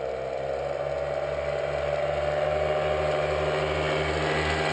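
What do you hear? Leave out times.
Paramotor engine and propeller droning in flight, the pitch wavering up and down. It grows steadily louder as the craft flies in.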